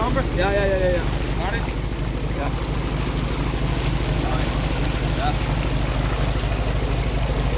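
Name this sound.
boat engine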